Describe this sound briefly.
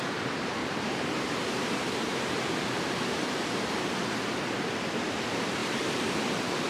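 Loud, steady rushing of water churning through a dam spillway, an even noise with no break.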